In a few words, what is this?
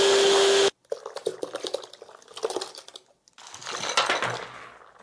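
hand mixer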